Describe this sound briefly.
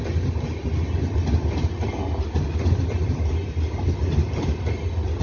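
Indian Railways LHB passenger coaches passing close by at speed: a steady, loud rumble of steel wheels on the rails, with continuous wheel clatter and clicks over the track.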